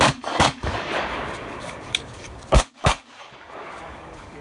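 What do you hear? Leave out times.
Glock pistol fired in rapid strings of two to ten shots, about three dozen in all.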